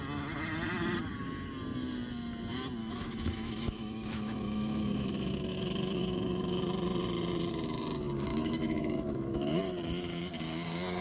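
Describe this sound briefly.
ATV and dirt bike engines running and revving, their pitch rising and falling over and over.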